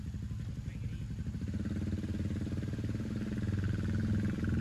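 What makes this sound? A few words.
ATV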